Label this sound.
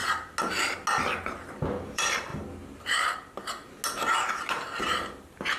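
stirring flour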